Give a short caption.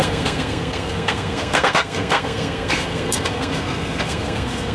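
Bar clamps and wooden parts being handled during a glue-up: scattered clicks and knocks over a steady shop hum.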